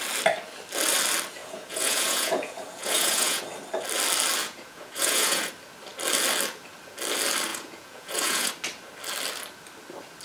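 A person drawing air through a mouthful of red wine to aerate it on the palate: a series of about ten airy slurps, roughly one a second, with a sharp click just after the start.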